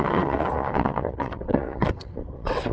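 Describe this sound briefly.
Scattered metal clinks and scrapes as a grapnel anchor, its chain and the anchor-retrieval ring are handled on a boat's deck, over a steady rushing noise.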